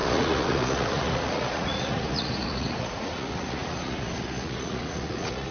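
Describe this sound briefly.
Crickets trilling steadily in a continuous high-pitched evening chorus.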